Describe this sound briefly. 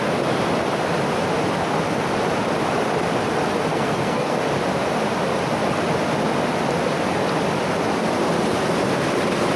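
Shallow rocky creek running: a steady rush of water flowing over and between stones.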